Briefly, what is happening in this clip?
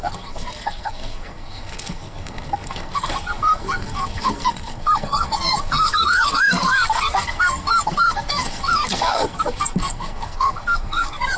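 Four-week-old Weimaraner puppies whimpering.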